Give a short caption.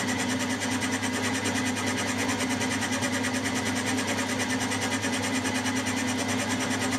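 Milling machine running steadily, its 60-degree dovetail cutter milling the bedway of a model lathe bed under a slow feed: an even motor and spindle whine with a steady cutting noise.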